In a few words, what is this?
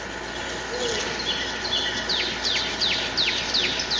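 songbird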